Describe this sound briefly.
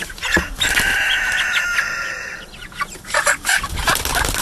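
Young broiler meat chickens clucking and calling as they are lifted out of a plastic crate and set down, with scattered knocks and scuffles of the birds being handled.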